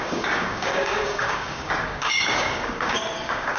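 Table tennis ball clicking off the rubber bats and the table during a rally, with a brief high squeak about two and a half seconds in.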